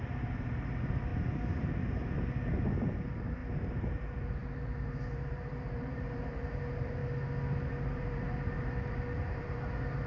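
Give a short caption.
Metra diesel-electric passenger locomotive's engine running.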